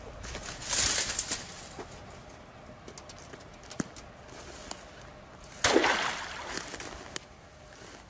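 A crawfish trap on a cord tossed into a creek: splashing and rustling through the bankside grass in two noisy bursts, about a second in and again some five seconds later.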